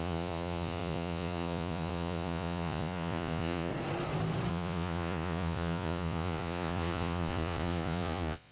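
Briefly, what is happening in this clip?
Tank main gun firing.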